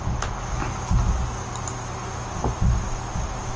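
Steady room-tone hiss with a faint high-pitched whine and a low rumble that rises and falls, broken by two or three faint clicks.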